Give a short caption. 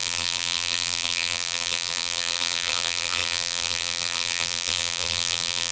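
Eggplant omelette frying in oil in a pan, a steady sizzle.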